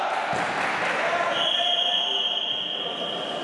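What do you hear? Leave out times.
Freestyle wrestling bout in a large, echoing sports hall.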